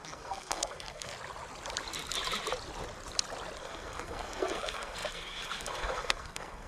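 Water lapping gently, with a few faint scattered clicks.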